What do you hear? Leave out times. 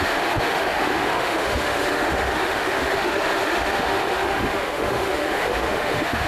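Steady drone of an ultralight aircraft's engine flying past at a distance, mixed with surf and wind on the microphone.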